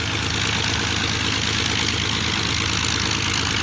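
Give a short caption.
De Havilland DH.89 Dragon Rapide's two Gipsy Six engines running at low taxiing power, a steady low propeller-engine drone as the biplane taxis on grass.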